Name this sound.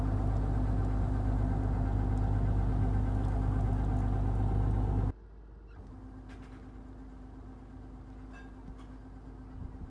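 combine harvester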